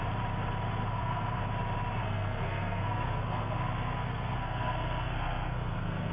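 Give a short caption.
Truck engine driving a front-mounted rotary snow blower, running steadily with its pitch stepping up and down several times as the blower works into a snow bank.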